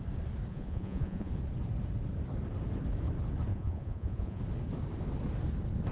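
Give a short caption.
Wind buffeting the microphone of a bike-mounted camera while riding a bicycle at about 20 mph in strong wind: a loud, steady low rumble.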